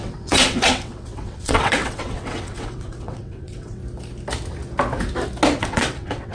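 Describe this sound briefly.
Cardboard packaging rustling and scraping, with a run of sharp clicks and snaps as the plastic straps holding an RC toy truck into its box insert are cut and worked loose.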